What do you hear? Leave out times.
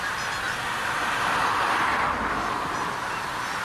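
A large flock of Canada geese on open water, honking on and off.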